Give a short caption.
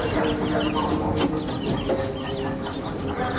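A brood of two-week-old KUB chicks peeping together: many short, high calls overlapping in a steady chorus.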